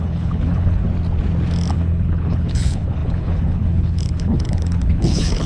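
Yamaha jet ski engine idling with a steady low hum, with wind buffeting the microphone. A brief high-pitched hiss comes near the end.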